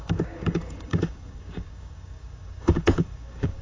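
Computer keyboard keystrokes and mouse clicks, scattered single clicks with a quick run of several about three seconds in. These are keyboard commands being entered in AutoCAD and cancelled with Escape.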